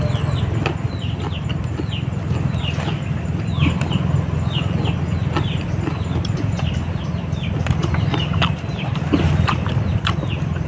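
Chewing and crunching of raw leaves, with a few sharp crunches near the end. Behind it, birds give many short falling chirps over a steady low hum.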